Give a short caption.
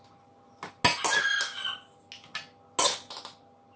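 Metal spoon scraping and clinking against a stainless steel tray as cooked eggplant sambal is scooped into it. The strikes are irregular, a dozen or so, some ringing briefly, with a faint steady hum beneath.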